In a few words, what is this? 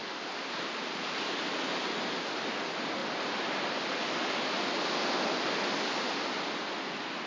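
ocean waves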